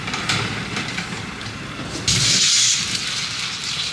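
A short hiss, about half a second long, a little over two seconds in, over faint room noise with a light knock near the start.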